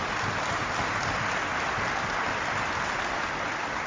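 Bundestag deputies applauding in the chamber, a steady, even clapping that begins to die away near the end.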